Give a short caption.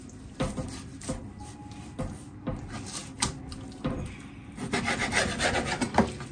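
Raw chicken breast being skinned and sliced thin with a kitchen knife on a plastic cutting board: irregular scraping and rubbing of blade and meat.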